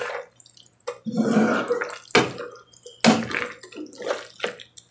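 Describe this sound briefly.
Wooden spatula stirring litob shellfish in a bubbling oyster-sauce gravy in a nonstick pan: irregular clacks and scrapes against the pan, with wet sloshing and bubbling of the sauce.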